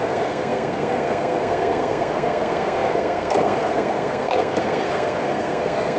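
Steady background noise of an industrial workshop, with two sharp knocks about a second apart near the middle.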